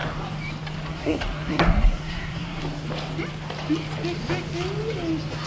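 Yamaha upright piano being rolled across a wooden stage floor, its casters and body knocking and clunking irregularly, with one louder thump about one and a half seconds in. Faint voices murmur underneath.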